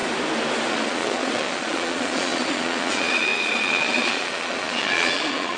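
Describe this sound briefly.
Paris Métro line 5 MF 01 train pulling out of the station.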